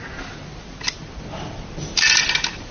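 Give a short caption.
Diecast metal toy car being handled in the hands.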